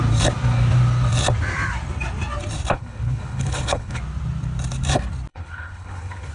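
Steel cleaver chopping ginger on a wooden cutting board: five sharp knocks about a second apart, over a steady low hum.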